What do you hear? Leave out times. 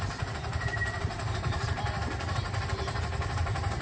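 Steady low rumble of a miniature ridable train running along its track, heard close up from on board behind the locomotive.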